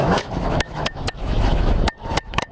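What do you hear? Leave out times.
Motorcycle at speed on a race track: heavy wind and road noise with the engine's tone rising and falling underneath.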